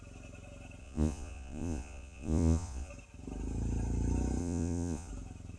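Yamaha T-MAX scooter's parallel-twin engine idling, blipped three times and then held at higher revs for about a second and a half before dropping back to idle. The revving is a charging test: the new stator coil's AC output is being read, about 20 volts, a sign that it is charging properly.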